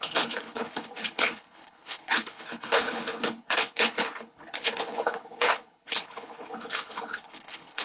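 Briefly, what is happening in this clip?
Clear plastic packaging bag crinkling and rustling as it is handled, in dense irregular crackles, over a faint steady hum.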